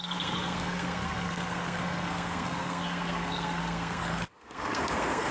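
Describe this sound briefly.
Outdoor ambience beside a river in flood, in several shots cut together: a steady rushing noise of fast-flowing floodwater mixed with road traffic. Some shots carry a low, steady engine hum underneath. Each cut brings a brief drop-out.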